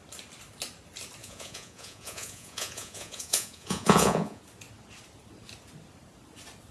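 Scissors making short snips through adhesive tape, with tape handled and crinkled in the fingers; one louder, longer rasp comes about four seconds in, and the snips die away after that.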